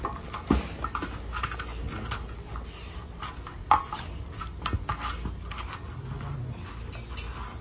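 Dogs playing with a large toy ball, pawing, mouthing and pushing it over dirt: irregular light knocks and scuffs with one sharper knock about four seconds in, over a faint low rumble.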